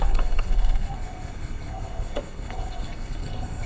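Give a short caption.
Red-whiskered bulbul fighting its reflection in a car's side mirror.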